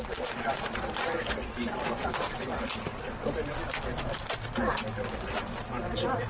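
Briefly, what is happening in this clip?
A parcel's wrapping being torn open by hand.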